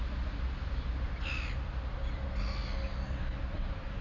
Mittags am Seeufer der Landskrone - dichtes Treiben des Seegefieders, Möwen, Enten, Schwäne, Perlhühner - das Rauschen des Strassenverkehrs
soundmap nrw: social ambiences/ listen to the people - in & outdoor nearfield recordings
21 August, 10:03